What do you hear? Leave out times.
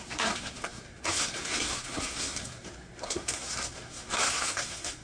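Topps Finest baseball card box and packs being opened and handled by hand: irregular crinkling and tearing of pack wrappers and cardboard, with scattered sharp clicks and rustles.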